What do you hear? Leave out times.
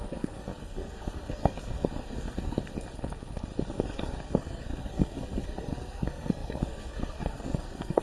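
Thick molten lava bubbling: a steady, dense stream of low pops.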